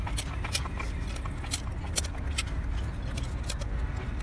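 Irregular light metallic clicks and clinks of a wrench and bolts against a truck gearbox housing during reassembly, several a second, over a steady low rumble.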